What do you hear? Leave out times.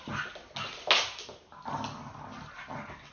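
Puppies play-fighting, with short yips, whimpers and barks coming irregularly.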